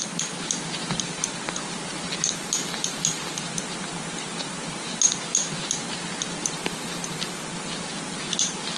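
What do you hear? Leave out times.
Irregular sharp clicks, sometimes several in quick succession, of a metal crochet hook knocking against long painted fingernails while double crochet stitches are worked into a magic ring.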